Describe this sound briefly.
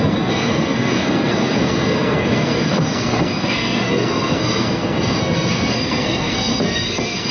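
Doctor Yellow, a class 923 Shinkansen inspection train, rolling through a level crossing with its wheels squealing in steady high tones over a continuous rail rumble, with scattered sharp clicks.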